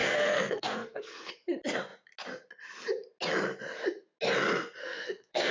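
A woman coughing in a long fit of about ten short, rough coughs in bouts, a chesty cough from recovering from influenza A.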